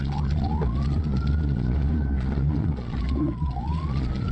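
Police cruiser siren wailing in slow rising-and-falling sweeps, one about every three seconds, over a heavy low rumble of engine and road noise heard from inside the moving cruiser.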